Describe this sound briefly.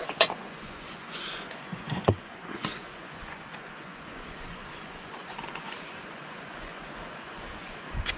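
Camping cook pot and kit being handled: scattered light clinks and taps.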